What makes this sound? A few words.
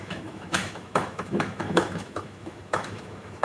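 cockatiel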